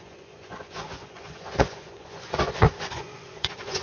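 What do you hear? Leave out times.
Wooden parts of a homemade MDF table-saw sled being handled: its pivoting angle arms swung and their wooden knobs turned, giving irregular knocks and clicks of wood on the MDF board, with a few longer scrapes.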